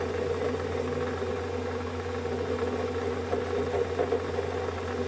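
Warco metal lathe running at a steady speed, its motor and drive giving a constant hum, while the tool on the compound slide faces down the end of a grub screw held in the chuck.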